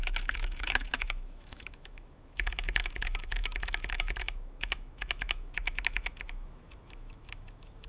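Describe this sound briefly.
Typing on a custom 60% mechanical keyboard with 65 g Zealio tactile switches, DSA keycaps, an aluminium mounting plate and an acrylic case.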